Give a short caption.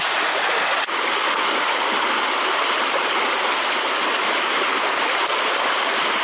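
Shallow stream water rushing steadily over rocks.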